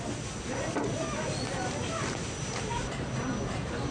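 Busy market-stall ambience: background chatter of voices over a steady hiss, with a sharp knock about a second in.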